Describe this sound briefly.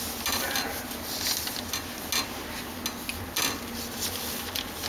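Newspaper rustling and crinkling under a squirming kitten being stroked, with scattered sharp clicks and taps.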